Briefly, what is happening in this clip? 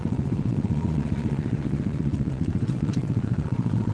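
Motorcycle engine running while riding through traffic, with road and wind rush.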